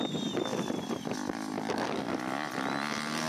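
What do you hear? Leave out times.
Motocross dirt bike engines revving as riders accelerate and back off over the track.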